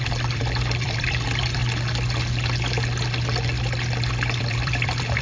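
Water trickling steadily, with a low steady hum underneath.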